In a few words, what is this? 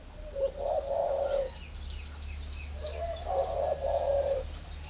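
dove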